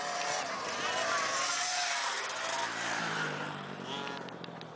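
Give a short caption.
Small racing ATV engines revving and changing pitch as they run round a dirt track.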